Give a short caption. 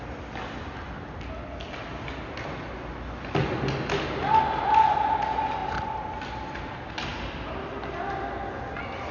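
Ice hockey play in a large, echoing arena: scattered sharp knocks of puck and sticks against the ice and boards.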